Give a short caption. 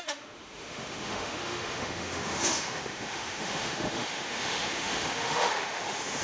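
A freight train passing at speed behind a Class 66 diesel locomotive.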